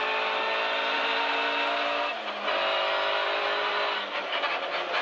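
Škoda Fabia A1400 rally car's engine running hard at high revs, heard from inside the cabin, with a short break in the engine note about two seconds in, as at a gear change. From about four seconds in the engine eases off and knocks and rattles from the rough loose road surface come through.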